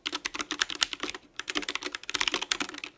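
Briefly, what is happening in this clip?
Continuous fast typing on a BlitzWolf BW-KB1 mechanical keyboard with Gateron Brown switches.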